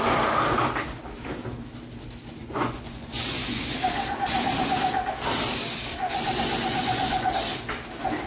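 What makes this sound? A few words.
paint sprayer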